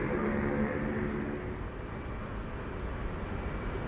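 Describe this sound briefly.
Road traffic: the steady hum of vehicles on the street.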